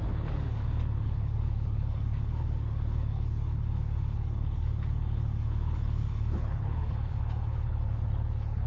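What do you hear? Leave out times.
A vehicle's engine running steadily while under way.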